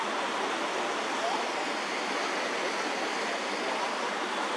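Turbulent river white water rushing and churning close around a boat: a steady, even rush of water noise with no change in level.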